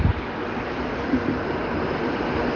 Sound effects > Vehicles
A tram approaching and passing by on a busy street / urban environment, recorded with a Samsung Galaxy S20+ default device microphone, from an elevated position near a busy urban road. TRAM: ForCity Smart Artic X34